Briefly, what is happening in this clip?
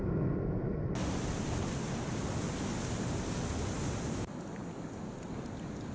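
Whitewater rapids rushing and splashing around a kayak, with wind buffeting the microphone.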